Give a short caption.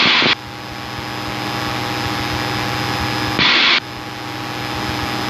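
Steady drone of a Piper Cherokee's engine heard in the cabin through the headset audio, broken by three short bursts of radio static.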